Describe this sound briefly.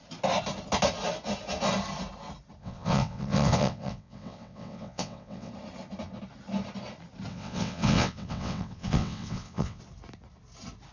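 Close handling noise while working on sheet-metal HVAC ductwork.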